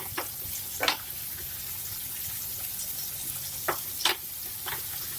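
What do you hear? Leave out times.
Chopped onion and tomato sizzling in hot mustard oil in a non-stick pan, the tempering being fried until soft. A wooden spatula scrapes and taps against the pan several times as it is stirred.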